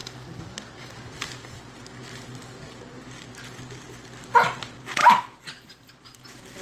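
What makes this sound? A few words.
dog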